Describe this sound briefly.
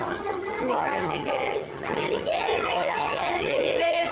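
A group of children talking and calling out over one another without a break.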